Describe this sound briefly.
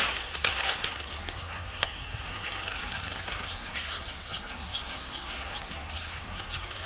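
Outdoor ambience.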